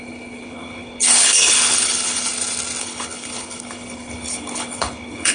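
Steel kitchenware and a glass bowl being handled: a sudden clatter and scrape about a second in that fades over a second or so, then a few light knocks near the end.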